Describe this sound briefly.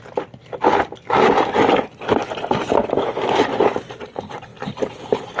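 A dog eating a soft homemade mix of chicken, kidney beans, lentils and rice from a plastic bowl, close to the microphone: an irregular run of wet chewing and mouthing noises that comes in fits, with short pauses.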